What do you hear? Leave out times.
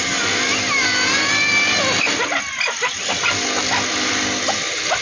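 Chukar partridge calling.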